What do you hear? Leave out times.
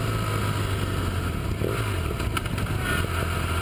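Motorcycle engine running under way, heard from an onboard camera, with steady wind rush.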